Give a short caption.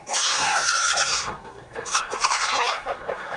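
A flock of chickens squawking and clucking, many calls overlapping, with a few brief lulls.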